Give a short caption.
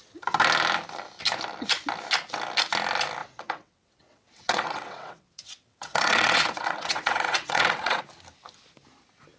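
Coiled-spring door stop twanging and rattling as a puppy bites and paws it, in four bursts of fast buzzing vibration with quieter gaps between.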